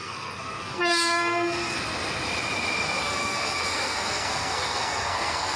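Indian Railways train horn sounding one short blast about a second in, over the steady rumble and clatter of a passing train. A thin high tone lingers for a few seconds after the blast.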